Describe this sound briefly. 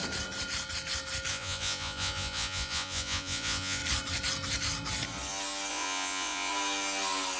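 Abrasive work on the new bronze bell's outer surface to give it its shine.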